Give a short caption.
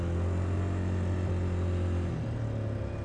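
2007 Yamaha Kodiak 350 ATV's single-cylinder engine running as it plows snow.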